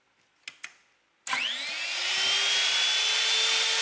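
Two sharp clicks, then the spindle motor of a Minicam C-series mini cam-lock drilling machine starts up. Its whine rises in pitch within a fraction of a second and settles into a loud, steady high-speed run.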